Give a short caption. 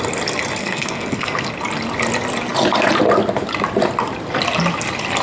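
Beef stock pouring from a carton into a large stainless stockpot of liquid.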